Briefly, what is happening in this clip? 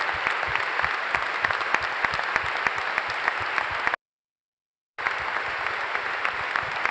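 Large audience applauding steadily in a standing ovation.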